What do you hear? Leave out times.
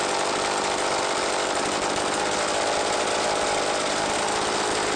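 The Homelite XL 26.2cc two-stroke chainsaw power head on a vintage Cobra chainsaw winch, running steadily after starting.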